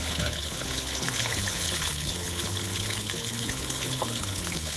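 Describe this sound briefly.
Cornstarch-coated fish pieces sizzling in hot frying oil, a steady hiss, as the pan of oil and fish is poured out through a mesh strainer.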